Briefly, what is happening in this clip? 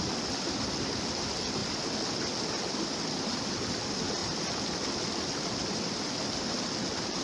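A waterfall pouring into a pool below, a steady, unbroken rush of falling water.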